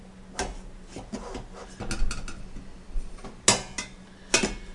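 Stainless steel camp cookware being nested together: bowls knocking and scraping into a pot, then two sharp metal clinks about a second apart near the end that ring briefly.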